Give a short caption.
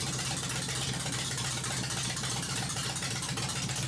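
Ford 302 small-block V8 running on open headers, a steady fast idle.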